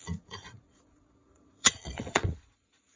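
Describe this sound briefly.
Scattered metal clinks and knocks of an Allen key and loose tools being handled against the metal barrel housing of a Makita HM1307C demolition hammer while its bolts are undone.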